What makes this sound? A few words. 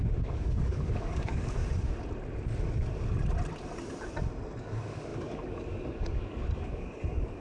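wind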